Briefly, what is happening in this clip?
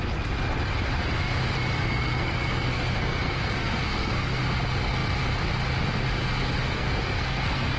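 Fantic Supermoto 125 motorcycle's engine running steadily while riding along a gravel track, heard close up from the front fork.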